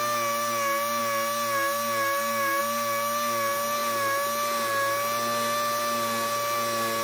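Dual-action (DA) sander with an 80-grit disc running against a painted sheet-metal truck roof, a steady high whine with a faint regular pulsing underneath, sanding paint off hail dents down to bare metal before filler. It cuts off abruptly near the end.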